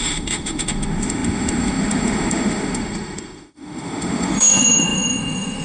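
Air fryer's mechanical timer dial clicking rapidly as it is turned, over the steady hum of the fan. About two-thirds of the way through, the timer bell strikes once, a single bright ding that rings on for over a second, marking the end of the cooking time.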